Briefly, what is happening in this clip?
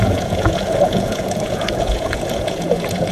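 Underwater sound through a camera housing.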